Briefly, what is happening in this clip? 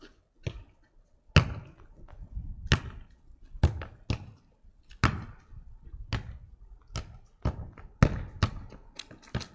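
A football kicked again and again against a wall.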